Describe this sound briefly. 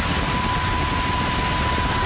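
Helicopter hovering, heard from inside the cabin at the open door: a loud, steady rotor and engine din with a constant whine running through it.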